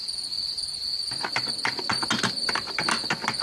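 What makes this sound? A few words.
keyboard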